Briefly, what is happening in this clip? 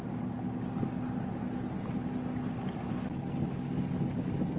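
Motorboat engine running steadily, with wind on the microphone.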